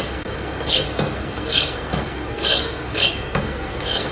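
Metal spoon scraping the bottom of a metal wok while stirring sorghum flour as it roasts, in repeated short rasping strokes about twice a second.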